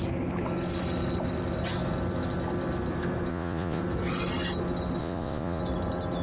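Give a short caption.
Shimano spinning reel's drag buzzing steadily as a hooked catfish pulls line off against it.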